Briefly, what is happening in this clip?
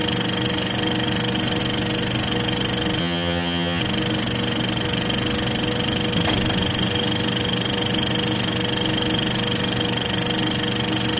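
Steady, unchanging hum with several fixed pitches held throughout.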